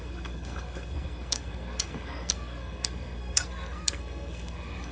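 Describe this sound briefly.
Close-miked chewing of buttered corn on the cob: irregular sharp, wet mouth clicks and smacks.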